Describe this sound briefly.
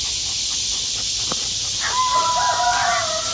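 A French Copper Marans rooster crowing.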